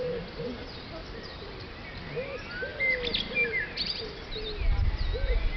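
Wild birds chirping and whistling: many short high calls, with a lower note repeated at irregular intervals. A low rumble comes in near the end.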